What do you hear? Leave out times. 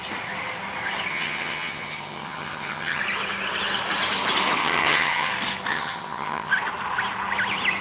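Radio-controlled dirt bike running around a dirt track, its motor and tyres swelling and fading as it speeds up and slows through the turns.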